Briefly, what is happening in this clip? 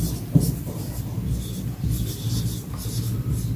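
Felt-tip marker writing on a whiteboard: faint, short scratchy strokes with a few sharp ticks, over a steady low hum.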